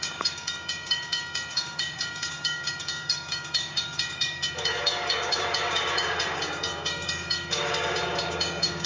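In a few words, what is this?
train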